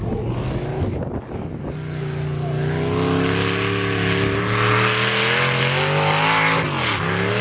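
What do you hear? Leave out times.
Modified lawn tractor's engine at full throttle pulling a weight-transfer sled.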